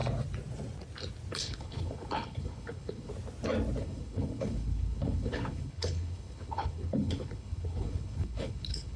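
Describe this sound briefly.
A person chewing a mouthful of rice and spicy chicken curry close to the microphone, with many short mouth clicks and smacks throughout.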